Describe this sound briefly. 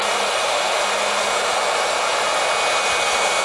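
Ryobi router running steadily at full speed as its bit takes a fine shaving off a tabletop's end tongue. A loud, even whine.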